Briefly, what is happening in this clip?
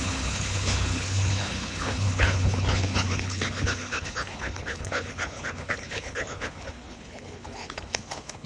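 Husky panting in quick, rhythmic breaths close to the microphone.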